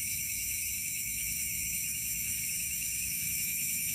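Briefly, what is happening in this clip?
Night insect chorus: crickets and other insects trilling steadily at several high pitches, over a low rumble.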